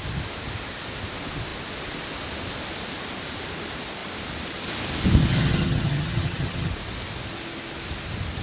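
Wind gusting through the treetops with low rumbling buffets on the microphone, the strongest gust about four and a half seconds in.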